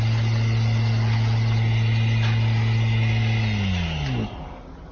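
Small gas engine of a vibrating power screed running at a steady high speed as the blade vibrates across wet concrete. About three and a half seconds in it winds down, dropping in pitch, and stops about a second later.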